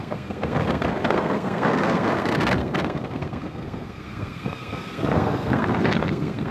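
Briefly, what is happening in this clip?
Wind buffeting the microphone of a vehicle moving at highway speed, over a steady rush of road noise. The rush swells and dips in gusts.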